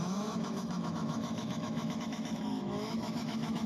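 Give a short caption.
Car engine running at a steady pitch with a fast, even pulse, the revs rising briefly a few times.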